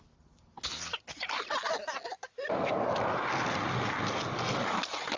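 Skateboard on asphalt. A few sharp clacks of the board come about half a second in, then the wheels roll steadily on the street from about two and a half seconds in, with more clacks of the board being popped and hitting the ground near the end.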